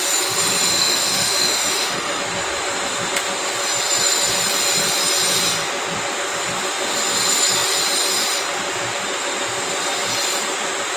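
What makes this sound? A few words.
machine hum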